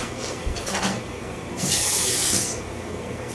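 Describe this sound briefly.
Kitchen tap running.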